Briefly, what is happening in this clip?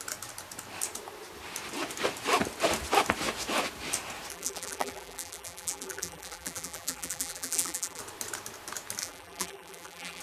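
Light crackling and rustling of a fabric baby play gym and blanket being handled.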